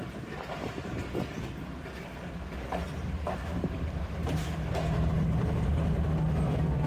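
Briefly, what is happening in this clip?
Passenger train coaches rolling past on the next track, their wheels clicking and clanking over rail joints.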